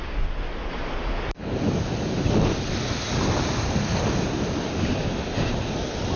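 Sea surf washing on a rocky shore with wind buffeting the microphone. The sound breaks off abruptly about a second in and resumes straight away with more hiss.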